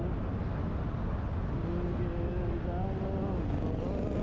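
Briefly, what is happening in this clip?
A man singing as he rides a motorcycle.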